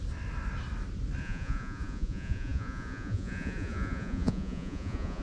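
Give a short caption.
A crow cawing in a run of about six short caws, over a steady low rumble of wind on the microphone.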